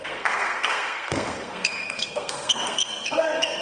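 Table tennis balls clicking on tables and bats: a string of short, sharp ticks, each with a brief high ring, over indistinct voices.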